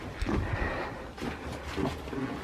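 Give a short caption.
Irregular scuffs, scrapes and small knocks of someone shuffling through a small stone chamber, with the camera being handled, heard with the close, boxy sound of a small enclosed space.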